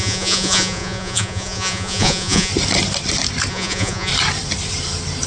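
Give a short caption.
Close-miked eating: chewing, wet mouth clicks and crunchy bites of rice and salted fish eaten by hand, coming irregularly over a steady low hum.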